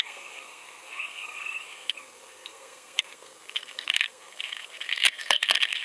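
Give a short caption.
Underwater sound picked up by a fishing camera on a line.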